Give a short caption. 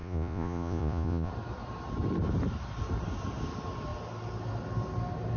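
Low vehicle rumble with gusts of wind on the microphone.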